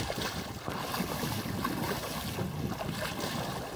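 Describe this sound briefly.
Water splashing against the side of a small boat as a hooked marlin thrashes at the surface beside the hull, with wind buffeting the microphone.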